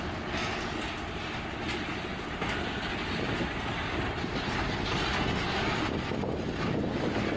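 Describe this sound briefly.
PKP Cargo SM42 diesel shunting locomotive hauling a heavy multi-axle special wagon slowly past, its engine hum and rumble growing louder as it approaches.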